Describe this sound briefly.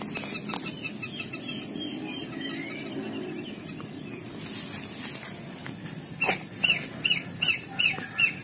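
Planduk semak (cingcoang) bird calls.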